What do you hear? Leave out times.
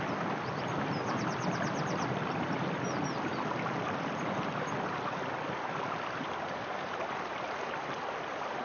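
Steady flowing water, an even rushing wash with no pauses.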